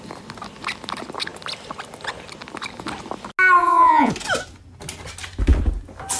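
A cat's loud meow, falling steeply in pitch, about halfway through, followed by a low thump about a second and a half later. Before it, soft rapid clicking as a kitten suckles at a milk bottle.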